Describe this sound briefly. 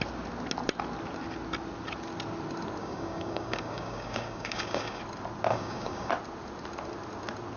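Basset hound puppy chewing a dried cow ear: irregular crunching with sharp cracks.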